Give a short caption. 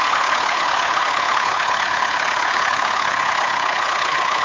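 Vintage Nuffield tractor engine running steadily under load while pulling a plough, heard close. The sound is broken by edit cuts.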